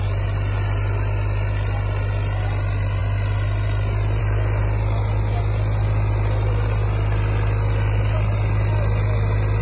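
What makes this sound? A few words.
tractor engine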